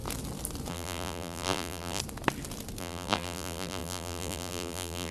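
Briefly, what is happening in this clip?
Wood log fire burning: a steady low noise of the flames with irregular sharp crackles and pops from the burning logs.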